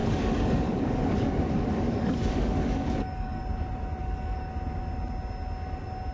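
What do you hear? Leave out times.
Freight train rolling, with wheel clatter and clicks over the rails.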